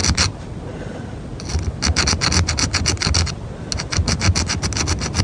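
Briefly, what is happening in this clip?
Small rounded file rasping in quick short strokes on the bare metal body of a Corgi Rockets Volvo P1800 die-cast model, filing off casting lines.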